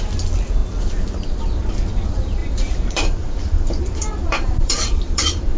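Metal spatula scraping and clinking against a metal kadai, several irregular strokes, while bay leaves are stirred in hot mustard oil.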